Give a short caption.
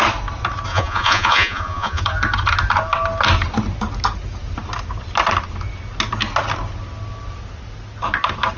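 Hard plastic toy parts clicking and clacking as small astronaut figures are pushed into a toy spaceship's seats, a quick irregular run of small knocks.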